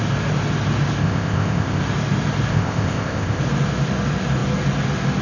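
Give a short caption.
Steady low mechanical hum with an even background hiss.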